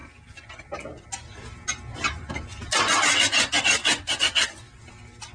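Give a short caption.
Milwaukee cordless 3/8-inch-drive impact wrench hammering on a disc brake caliper bolt to break it loose.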